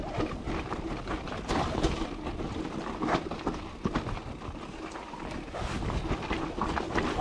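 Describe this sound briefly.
Electric mountain bike riding fast over a rough forest trail: tyres rolling on dirt and roots, with frequent knocks and rattles from the bike over the bumps.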